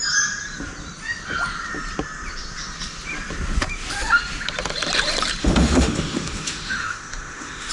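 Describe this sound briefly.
Small birds chirping in the background, with small knocks and water sounds from a kayak.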